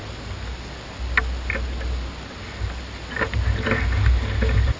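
Short knocks and clicks of hands and gear against plastic fishing kayaks held alongside each other, over a low steady rumble. A couple of knocks come about one and a half seconds in and a busier run of them about three and a half to five seconds in.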